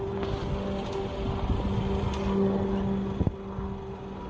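A steady engine hum over a low rumble, holding one unchanging pitch, with a sharp click about three seconds in.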